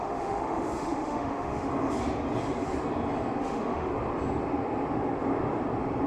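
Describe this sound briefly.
MTR M-Train electric multiple unit running between stations, heard inside the car by the doors: a steady rumble of wheels on rail under a running motor tone.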